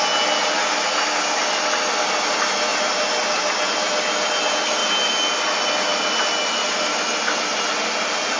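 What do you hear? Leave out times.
Steady whirring of a motor, its many tones sinking slowly in pitch as it fades a little.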